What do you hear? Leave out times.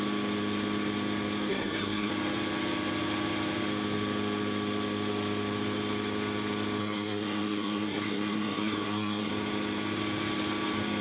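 Challenger II light aircraft's engine and propeller droning steadily in level flight, heard from inside the open cockpit, with an even hiss over the drone.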